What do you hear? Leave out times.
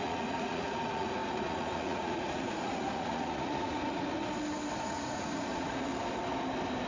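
Berlin S-Bahn electric train pulling into the platform.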